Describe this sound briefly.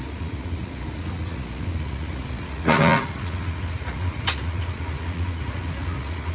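Steady low drone of a dump truck's diesel engine heard from inside the closed cab.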